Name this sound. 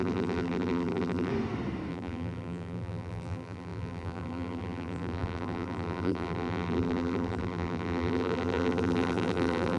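truck engine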